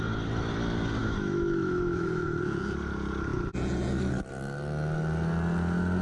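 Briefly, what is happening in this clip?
Kawasaki KLX110 dirt bike's small single-cylinder four-stroke engine running under throttle, its revs rising and falling over and over as it is ridden, heard close from the handlebars.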